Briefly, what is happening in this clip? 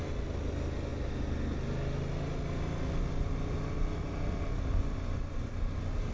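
Suzuki GSX-8S parallel-twin motorcycle engine running under way, its pitch rising and falling as the bike speeds up and slows down, over a steady rush of wind. The engine is new and being run in.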